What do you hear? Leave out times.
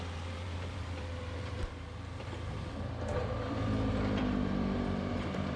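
PC40 mini excavator's diesel engine running steadily as it works, with a few knocks.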